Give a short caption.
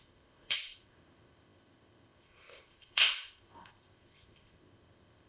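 Spyderco Stretch 2 XL folding knife's lockback blade being flicked open and snapped shut.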